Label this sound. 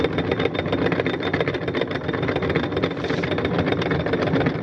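meat grinder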